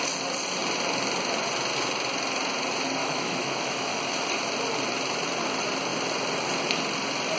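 A felt blackboard duster wiping chalk off a chalkboard, heard over a steady rushing background noise.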